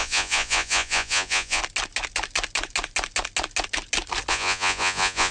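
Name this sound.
whisk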